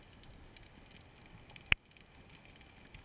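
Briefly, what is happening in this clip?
Underwater sound heard through a camera's waterproof housing during a breath-hold spearfishing dive.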